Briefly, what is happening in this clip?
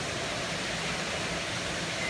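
Steady, even hiss of an airport terminal atrium's background noise, like ventilation, with no distinct events.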